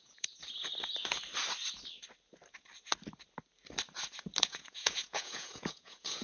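Footsteps crunching over the dry leaf litter and dirt of a forest path, an uneven run of soft crunches and clicks.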